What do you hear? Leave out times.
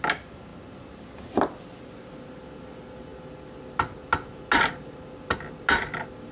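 Sharp, irregular knocks and clacks as a screwdriver is driven against the plastic knockout plug in the dishwasher inlet of an InSinkErator garbage disposal. After a brief cut, faint rustling and a few light ticks follow as the plug is handled.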